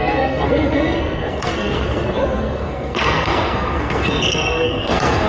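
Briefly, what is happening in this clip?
Badminton rackets hitting a shuttlecock during singles rallies, sharp cracks at irregular intervals throughout, in a large echoing gymnasium with people talking on nearby courts.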